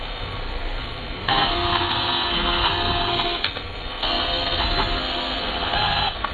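O'Neil 4T portable thermal printer printing, its paper-feed mechanism running with a steady whine in two runs of about two seconds each, with a short pause between them. A steady low background noise runs underneath.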